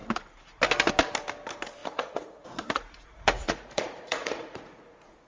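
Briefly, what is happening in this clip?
Skateboard slamming and clattering on concrete during an ollie down a nine-stair set.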